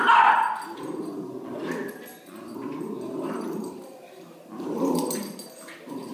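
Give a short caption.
West Highland White Terrier and Havanese puppies barking in play while tugging at a toy: about ten sharp, high barks, some in quick pairs, with quieter low sounds from the tussle in between.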